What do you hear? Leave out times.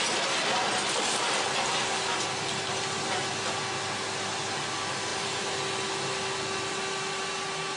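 Demolition machinery running steadily.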